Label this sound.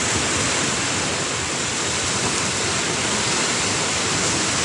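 ocean waves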